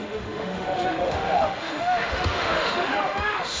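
Basketball arena crowd noise with a basketball bouncing on the hardwood court.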